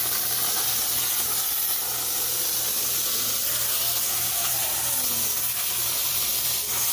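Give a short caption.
Plasma arc of a Hypertherm 45 XP cutter on a CNC table, hissing steadily as it cuts through steel plate. A faint whine from the table's drive motors rises and falls in pitch as the torch follows the curves of the cut.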